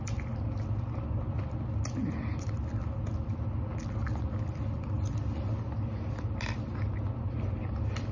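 A person chewing food with her mouth closed, with scattered small sharp mouth clicks, over a steady low hum.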